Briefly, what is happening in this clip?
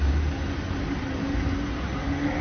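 Steady low rumble of idling engines around a level crossing, with an electric multiple-unit train standing at the platform.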